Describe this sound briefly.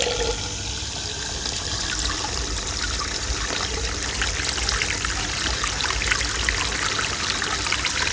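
Water pouring from the spout of a clay jar and splashing steadily into a small pond, a continuous trickle.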